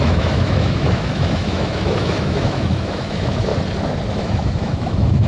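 Wind buffeting the microphone in a steady, uneven low rumble, over the rush and splash of open seawater around a boat under way.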